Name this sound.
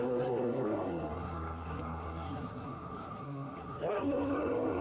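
dog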